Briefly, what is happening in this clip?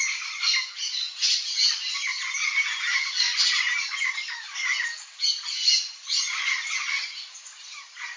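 Yellow-faced parrots (Alipiopsitta xanthops) squawking repeatedly in a rasping series.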